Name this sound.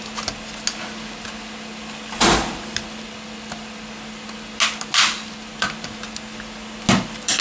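screwdriver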